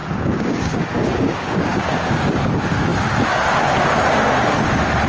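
Big-block 598 cubic-inch V8 idling, heard at the tailpipe of its 3½-inch Flowmaster dual exhaust, with wind buffeting the microphone.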